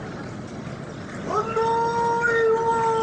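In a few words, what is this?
crowd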